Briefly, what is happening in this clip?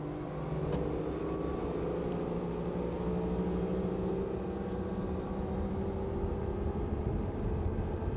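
Twin outboard motors running a boat at speed: a steady engine drone over a low rumble.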